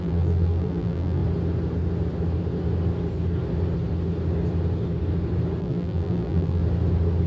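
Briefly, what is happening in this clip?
Steady drone of a turboprop airliner's engines and propellers heard from inside the cabin: a deep hum with a few steady low tones.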